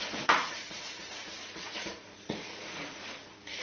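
A spatula stirring flour into cake batter in a large plastic mixing bowl: irregular scraping swishes, with a couple of sharper knocks against the bowl.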